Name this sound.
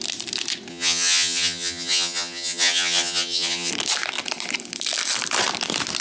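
booster pack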